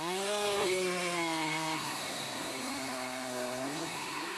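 Chainsaw engine revving up sharply and held at high revs. Its pitch sags a little, then lifts again about four seconds in.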